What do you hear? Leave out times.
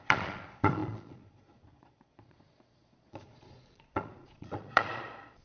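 Wooden boards knocking and scraping as they are pushed into pipe clamps for edge-gluing.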